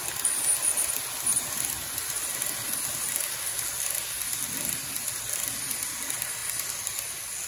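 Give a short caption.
N-scale model Odakyu Romancecar 50000 VSE train running on the layout track.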